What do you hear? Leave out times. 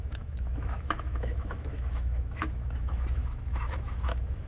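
Plastic electrical connectors clicking and the engine wiring harness rustling as connectors are handled and unplugged.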